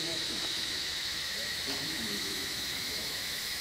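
A steady hiss with a high, even whine in it, under faint men's voices.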